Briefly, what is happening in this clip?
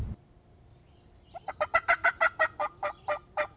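Turkey call worked by a hunter, sounding runs of hen yelps.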